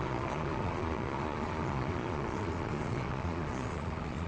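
Steady rumble and rail noise inside a moving MTR M-Train electric multiple unit running through a tunnel.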